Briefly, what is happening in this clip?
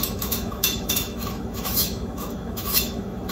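Kitchen knife scraping and cutting the white membrane and seeds out of the inside of a hollowed red bell pepper. Faint, irregular crisp scrapes.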